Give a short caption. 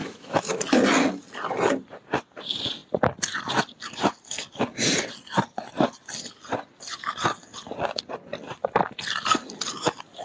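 Freezer frost being scooped from a plastic box and crunched between the teeth: clusters of crisp crunching and scraping that come and go in bursts.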